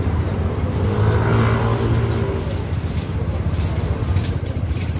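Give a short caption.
City street traffic: motor vehicle engines running and passing close by.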